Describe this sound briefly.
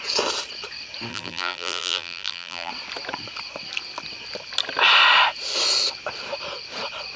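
Close-up eating sounds: wet clicks and smacks of the mouth and lips as fish is eaten by hand.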